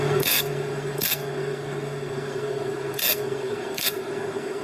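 Five short zaps from a MIG welder tacking sheet metal, each lasting a fraction of a second and spaced unevenly. A faint steady hum runs underneath.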